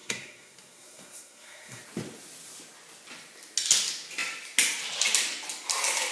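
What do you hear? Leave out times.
Children's voices, mostly quiet, with scattered clicks and rustles of plastic toys being handled on a wooden floor.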